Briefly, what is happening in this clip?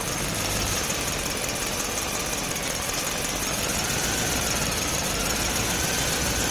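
A motor running with a low rumble.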